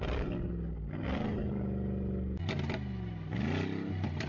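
A vehicle engine revving up and down several times, its pitch climbing and falling, with a few sharp clicks between the revs.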